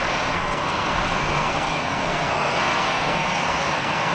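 Airliner's engines running loud and steady, a broad rush of noise that holds level without rising or falling.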